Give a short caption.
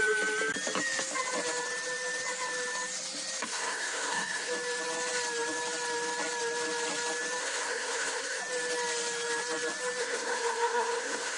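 Electric angle grinder with a sanding pad disc running while sanding curved wooden boards: a steady motor whine whose pitch dips and wavers slightly as the pad is pressed into the wood.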